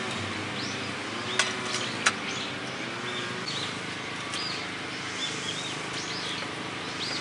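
Small birds chirping again and again over a steady outdoor hiss. Two sharp clicks come about a second and a half and just over one and a half seconds in, from metal firewood tongs knocking against the burning logs and fire stand.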